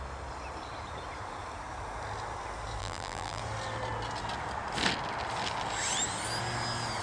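Electric motor and propeller of an E-flite Turbo Timber Evolution RC plane as it rolls on grass after a full-flap landing, with a single sharp knock a little past halfway. The motor then spools up for the take-off, a whine rising quickly in pitch and holding high near the end.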